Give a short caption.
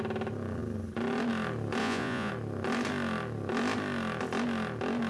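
Motorcycle engine revving through an aftermarket ORBR exhaust can.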